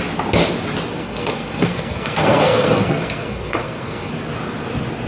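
A freezer door shutting with a sharp thump about half a second in, followed by several lighter clicks and knocks of wooden galley cabinet doors being opened and handled.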